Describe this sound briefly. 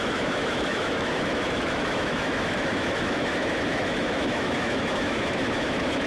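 Hot-air balloon's propane burner firing in one long continuous blast: a loud, steady roar.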